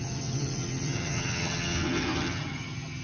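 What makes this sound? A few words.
motorcycle engine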